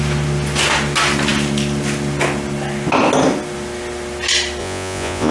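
Metal bar clamps on a glued-up board panel being handled, with a scattering of short metallic clinks and knocks, over a low hum that dies away partway.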